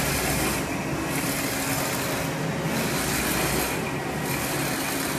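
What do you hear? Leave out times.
UV flatbed printer running while printing phone cases: a steady machine hum and hiss from the moving print-head carriage.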